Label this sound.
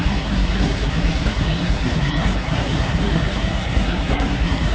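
motorcycle engine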